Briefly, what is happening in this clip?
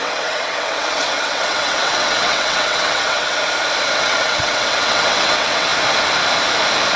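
Handheld electric heat gun blowing hot air steadily over a shrink-wrapped sublimation tumbler, shrinking the wrap tight: a continuous rush of air with a steady fan whine.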